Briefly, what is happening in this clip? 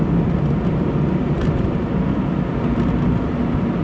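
A car driving at steady speed: continuous engine and tyre road noise.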